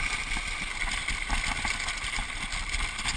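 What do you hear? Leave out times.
Mountain bike rolling fast down a rocky dirt trail: steady tyre rumble with constant clattering and rattling of the bike over the stones, and wind buffeting the microphone.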